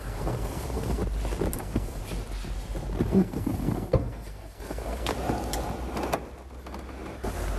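A pickup's front seat being lifted and worked out of the cab: scattered knocks, clicks and scraping as the seat rubs and bumps against the door opening, over a low rumble.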